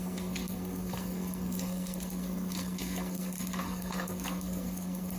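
Egg and bread frying in butter in a stainless steel pan: faint, scattered crackles over a steady low hum.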